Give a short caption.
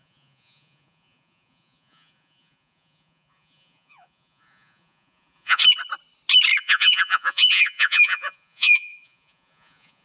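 Grey francolin (teetar) hen calling.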